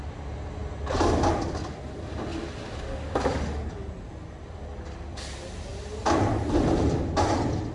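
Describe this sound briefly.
Garbage truck engine running steadily.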